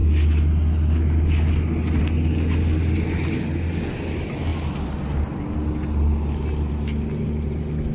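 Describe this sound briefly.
Steady low rumble of travel along a road, with a faint hum and a few light clicks.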